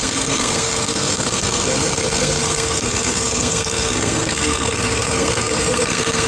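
Wire-fed MIG/MAG welding arc crackling and hissing steadily as an automatic orbital carriage welds a pipe, with a steady hum underneath.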